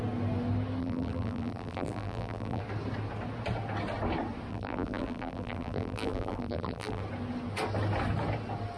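John Deere tracked log loader running with a steady diesel engine hum while its Rotobec grapple works the log pile. Repeated sharp knocks and clatters of the grapple and logs striking each other as it grabs a bundle of logs.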